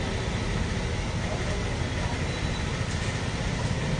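Moong pakodas deep-frying in a large kadai of hot oil, the oil sizzling and bubbling steadily over a steady low rumble.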